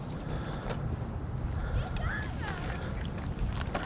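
Wind buffeting the microphone as a steady low rumble, with a few short high calls about two seconds in from waterfowl on the pond.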